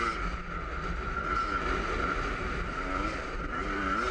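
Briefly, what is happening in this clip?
Yamaha YZ250 two-stroke motocross bike ridden hard, its engine revving up and down through the gears.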